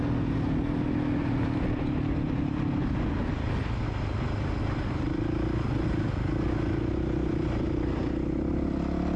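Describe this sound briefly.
Honda CRF450RL's single-cylinder four-stroke engine running hard on a gravel trail, its pitch climbing and dropping several times as it accelerates and shifts gears, over a steady rush of wind noise.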